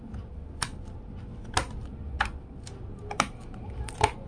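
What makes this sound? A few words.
RAM slot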